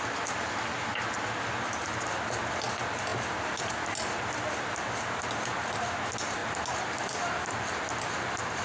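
Rolling pin working dough on a rolling board, making light, irregular clicks and taps as it rolls the roti out.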